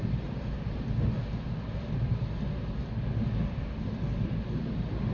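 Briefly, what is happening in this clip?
ET2M electric multiple unit running along the line, a steady low rumble of wheels and running gear.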